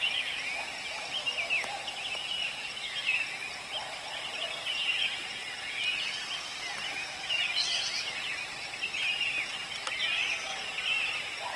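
Many small birds chirping and twittering together in a dawn chorus, their short quick calls overlapping throughout over a faint, steady high-pitched hum. A single sharp click sounds about nine and a half seconds in.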